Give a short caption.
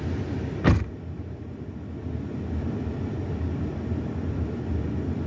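Car idling, heard from inside the cabin as a steady low rumble.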